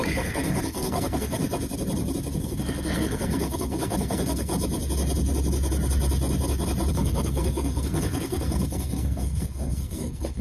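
Graphite pencil scratching faintly on paper in quick small circular strokes as it shades a circle into a sphere.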